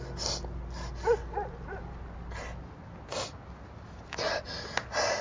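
A young woman sobbing: ragged gasping breaths broken by a few short whimpering cries.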